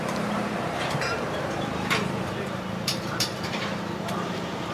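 Steady low hum of background noise, with a few light clicks and clinks about two and three seconds in.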